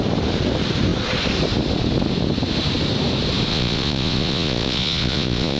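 Wind buffeting the microphone, a steady rumbling flutter, over the wash of small waves breaking on the shore.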